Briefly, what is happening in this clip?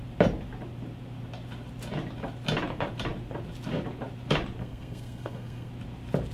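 Irregular light clicks and knocks of a wiring harness and its plug connectors being handled and fed into the open end of a metal handlebar tube, tapping against the tube and the tabletop, over a steady low hum.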